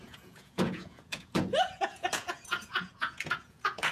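Laughter and chuckling in short, irregular bursts, mixed with bits of voice.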